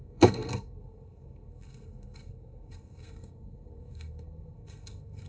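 Handling noises from hair and styling tools: a short, loud rustle less than half a second in, then light scattered clicks.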